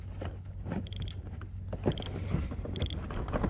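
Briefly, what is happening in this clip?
Handling noise on a plastic kayak: a string of small knocks, clicks and creaks as gear is moved about on the hull, over a steady low rumble of wind on the microphone.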